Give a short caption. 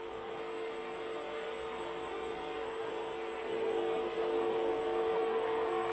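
Steady hum made of a few held tones over a hiss.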